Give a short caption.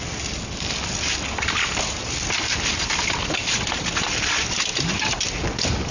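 Irregular crunching and clicking of small bicycle tyres rolling over a gritty dirt path.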